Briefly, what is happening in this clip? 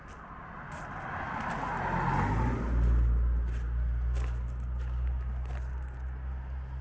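A motor vehicle passing close.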